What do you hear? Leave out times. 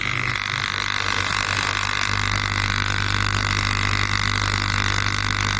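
Opened-up refrigerator hermetic compressor running on mains power.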